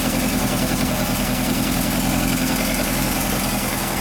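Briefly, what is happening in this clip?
2.2-litre Ford Pinto SOHC four-cylinder engine on a test stand, breathing through twin 45 mm Dellorto DHLA carburettors, running at idle.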